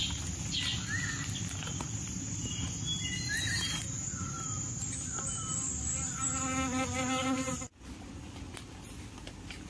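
Forest insects droning steadily on a high note, with short chirping calls over them. The sound breaks off abruptly about seven and a half seconds in, leaving a quieter background.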